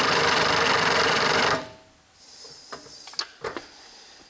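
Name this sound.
cordless drill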